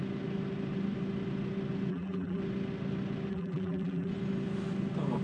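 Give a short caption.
Tractor engine running at a steady, unchanging speed, heard from inside the cab.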